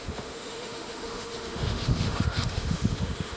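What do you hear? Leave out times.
Honeybees buzzing around an open hive in a steady hum.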